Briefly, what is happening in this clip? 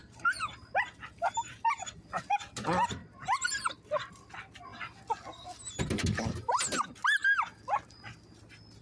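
A dog whining and yipping over and over in short rising-and-falling cries.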